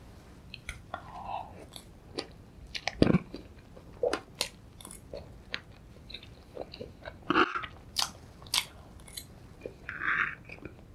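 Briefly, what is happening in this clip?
Close-miked eating: chewing and wet mouth and lip smacks with irregular sharp clicks as soft cream cake with fresh strawberries is eaten.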